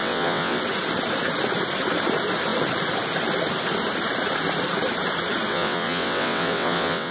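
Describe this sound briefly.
Waterfall on a river.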